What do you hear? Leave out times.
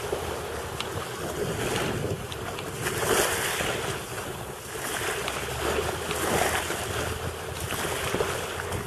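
Wind buffeting the microphone in repeated gusts over the faint, steady drone of a Sea-Doo GTi jet ski's engine running across the water some way off.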